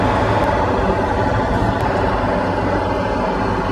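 Steady low hum and hiss of workbench equipment running, with no distinct clicks or knocks; the soldering iron and desoldering wick work quietly.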